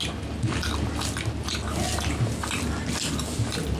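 Close-miked eating of rice and curry: faint, irregular wet clicks and smacks of chewing, a few a second.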